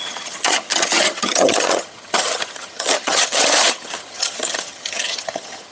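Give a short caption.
Footsteps crunching on icy, crusted snow, in irregular bursts of crackling crunches.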